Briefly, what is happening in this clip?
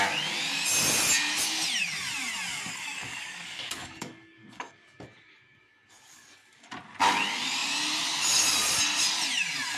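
Miter saw making three cuts through wooden stretcher-frame strips: each time the motor starts with a sudden burst, the blade runs through the wood.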